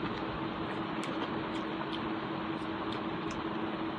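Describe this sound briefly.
A steady background hum with one constant low tone, with faint, sparse clicks and smacks of rice and curry being mixed and eaten by hand.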